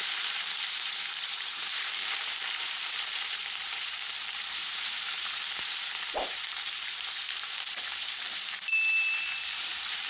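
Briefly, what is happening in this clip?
Pieces of raw green banana peel dropped into hot oil in a karai. They hit with a loud burst of sizzling that settles into steady frying.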